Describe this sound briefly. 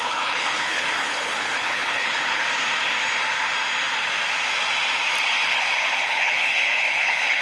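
Airbus A320-214's twin CFM56-5B turbofan engines running at taxi power: a steady jet whine and rush that grows a little louder as the airliner taxis closer.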